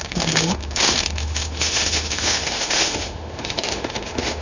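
Clear plastic packaging crinkling as a squishy toy sealed in a plastic bag is handled, with a short break a little after three seconds.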